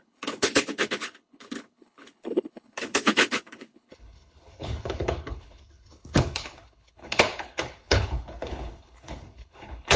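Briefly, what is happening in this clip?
Irregular metallic clicks, knocks and rattles as hardware is worked loose and the old opener bracket is taken off a steel garage door.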